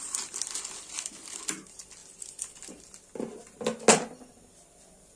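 Scissors cutting through a thin plastic courier mailer, the plastic crinkling and rustling. A sudden loud sharp sound comes about four seconds in.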